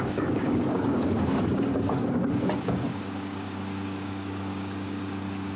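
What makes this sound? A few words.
garbage truck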